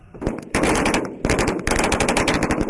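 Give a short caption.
Small-arms gunfire from soldiers' live-fire target practice. Separate shots and short bursts come first.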